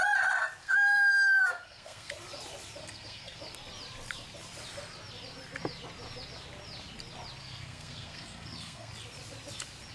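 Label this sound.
rooster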